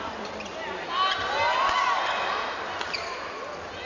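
Badminton rally: a few sharp racket hits on the shuttlecock, with shoes squeaking on the court mat, loudest about a second in, over steady arena crowd noise.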